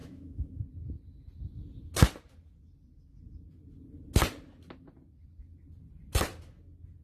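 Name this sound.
airgun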